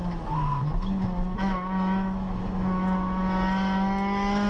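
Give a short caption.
1997 Acura Integra GS-R's 1.8-litre DOHC VTEC four-cylinder, with cold-air intake and full exhaust, heard from inside the cabin pulling at high revs on track.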